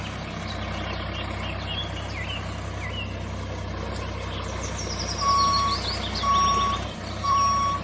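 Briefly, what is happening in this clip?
Dubbed tractor engine sound running steadily.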